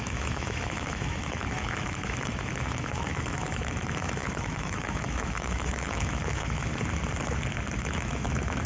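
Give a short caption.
Steady rain falling on the ground and on the pond, with many separate drop hits heard close by.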